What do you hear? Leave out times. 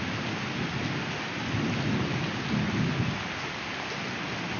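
Rain falling steadily with rolling thunder.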